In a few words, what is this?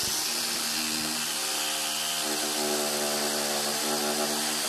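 jigsaw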